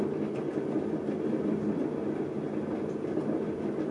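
Electric potter's wheel running steadily with a low, even hum as wet clay is pulled up into a cylinder on the spinning wheel head.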